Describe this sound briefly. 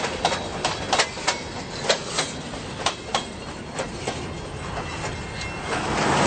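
Freight train of covered hopper cars rolling past, wheels clicking rapidly over rail joints.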